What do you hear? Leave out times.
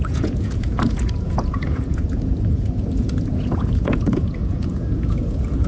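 Scattered knocks and taps on a plastic kayak hull as small fish are unhooked from a multi-hook line and set down on the deck, over a steady low rumble.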